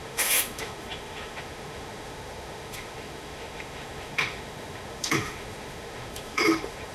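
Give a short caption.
Close-up eating sounds.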